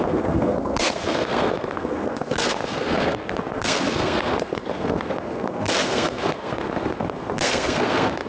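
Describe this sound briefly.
Consumer firework battery (cake) firing shot after shot: a rapid, unbroken string of launch bangs and bursts overhead, loud throughout.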